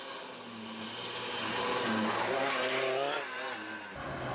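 Historic rally car's engine revving hard as it approaches and passes at speed on a gravel stage, its pitch climbing and dropping with gear changes and loudest about three seconds in, over the hiss of gravel under the tyres. The sound cuts off abruptly near the end.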